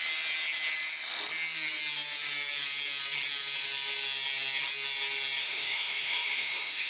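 Angle grinder running steadily while grinding down a piece of steel, a motor whine under a harsh grinding hiss.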